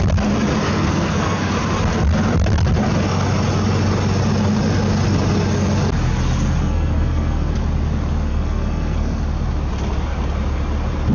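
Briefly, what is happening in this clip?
Heavy diesel engine running steadily under a dense mechanical noise.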